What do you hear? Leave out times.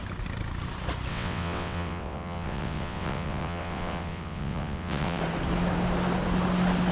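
Motorboat engine running under way, with wind on the microphone and water rushing past.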